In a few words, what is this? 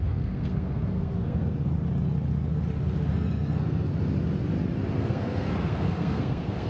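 vehicle engine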